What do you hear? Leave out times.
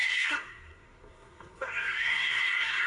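A cat meowing in two long, drawn-out calls.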